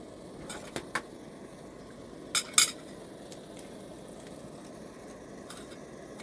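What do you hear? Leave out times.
Optimus Polaris stove burner running steadily on canister gas: an even, low rushing hiss. Several light clinks and knocks of metal gear being handled sound over it.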